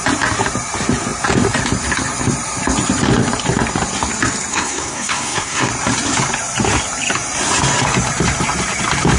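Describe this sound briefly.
Toothbrush scrubbing a plastic washing machine detergent drawer, with frequent irregular clicks and knocks of the brush and drawer in a stainless steel sink. Under it, the steady hiss of a running hot tap.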